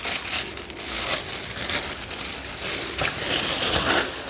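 Clear plastic bag crinkling and rustling with many irregular crackles as it is worked up and pulled off a coffee grinder.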